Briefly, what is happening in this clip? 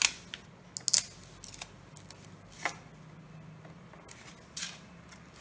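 Clear adhesive tape being pulled off and pressed along a Depron foam-board elevator hinge: a scatter of sharp clicks and crackles over a low steady hum.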